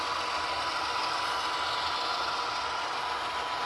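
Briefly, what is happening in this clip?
HO scale model freight trains rolling along the track with a steady running noise and a thin whine, broken by a couple of sharp clicks.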